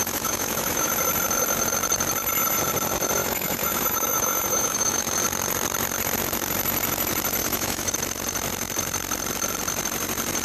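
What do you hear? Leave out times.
Rotary hammer drill boring into concrete with a stepped, collared drill bit, running steadily with a high whine over the rattle of the hammering.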